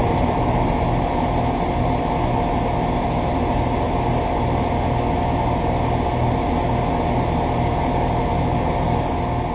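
Outdoor condenser unit of a 2008 Heil Quiet Comfort central air conditioner: a steady whir of the condenser fan and moving air, with a faint steady tone.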